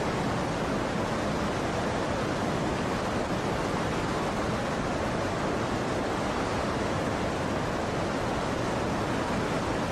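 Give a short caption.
Steady, loud rushing noise that holds an even level throughout, with no distinct events.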